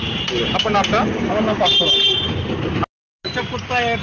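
Several people talking over street traffic, with a vehicle horn sounding briefly twice, the second time around two seconds in. The sound drops out completely for a moment about three seconds in, then the talking resumes.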